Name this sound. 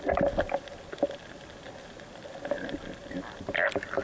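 knocking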